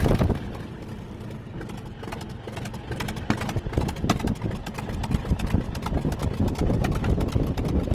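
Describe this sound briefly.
Polikarpov Po-2's five-cylinder Shvetsov M-11 radial engine idling with a fast, even beat, heard from the open cockpit.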